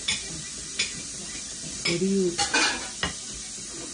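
Metal spoon clinking and scraping against serving dishes and plates as food is dished out. The sharp clinks come one at a time early on, then several close together about two to three seconds in.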